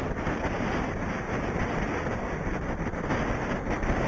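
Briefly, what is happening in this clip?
Wind noise on the microphone of a camera riding on a mountain bike as it rolls along a tarmac lane.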